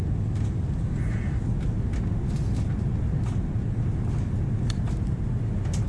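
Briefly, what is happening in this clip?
Steady low cabin roar of an Airbus A330-300 descending to land, heard from a window seat beside the wing: engine and airflow noise, with a few faint clicks.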